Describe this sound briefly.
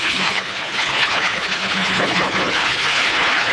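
Dog grooming force dryer blowing air through its hose onto a wet dog's coat: a loud, steady rush of air over a motor hum.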